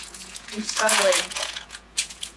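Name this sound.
snack bag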